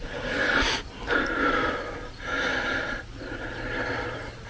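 A man's faint, hard breathing, in and out about once a second: he is out of breath from climbing the fire tower's stairs.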